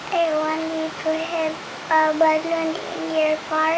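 A young child singing in a high voice, a run of short phrases of long, held, fairly level notes.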